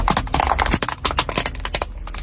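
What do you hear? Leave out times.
Crunching and cracking as objects are crushed under a car's tyre, over a low rumble.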